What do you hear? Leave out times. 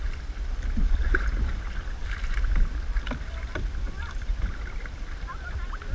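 Canoe being paddled: paddle blades swishing and splashing through the water in repeated strokes, with water lapping along the hull, a steady low rumble of wind on the microphone, and a few short knocks.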